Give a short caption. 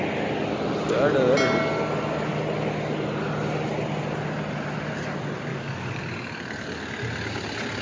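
Diesel engine of a heavily loaded multi-axle lorry running with a steady low drone.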